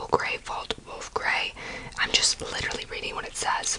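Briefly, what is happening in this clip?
Close, soft whispering into a microphone, ASMR-style, with short pauses between phrases.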